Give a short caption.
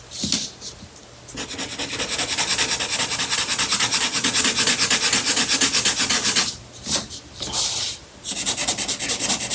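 Marker coloring on paper.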